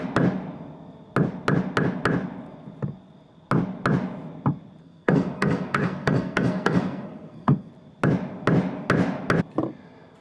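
Rubber mallet striking a muscovite-coated garnet on a wooden board: quick blows in runs of several, with short pauses between runs, splitting the mica off the crystal.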